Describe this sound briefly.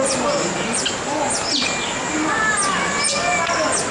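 Weaver birds calling, faint: sharp high notes that sweep downward, repeated several times, with buzzy chatter and a few wavering whistles.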